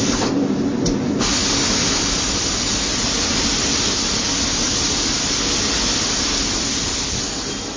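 Steady loud hiss of machinery at the robot cell that loads steel lawnmower handles onto a transporter, with a low hum underneath. It starts thinner, becomes fuller and brighter about one and a half seconds in, and eases off just before the end.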